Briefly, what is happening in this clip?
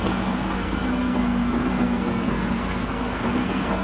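Heavy diesel engines of earthmoving machines running steadily at close range.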